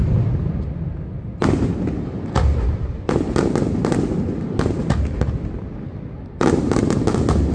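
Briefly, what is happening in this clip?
Aerial firework shells bursting in a fast, irregular run of loud bangs, each trailing an echo that rolls away.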